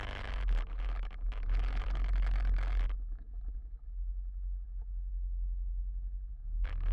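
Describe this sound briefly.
Quad bike (ATV) engine running through mud and water, a loud, steady low drone.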